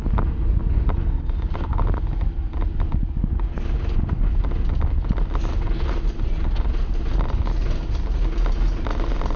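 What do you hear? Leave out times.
Inside the cab of a small electric minibus rolling over cobblestones: a loud low rumble from the tyres, with many rattles and knocks from the body.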